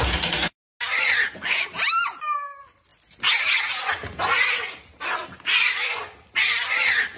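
Cats hissing and yowling in a scuffle: a series of short, sharp hisses, several rising into a wavering yowl. Under half a second in, a louder noisy sound cuts off suddenly before the hissing starts.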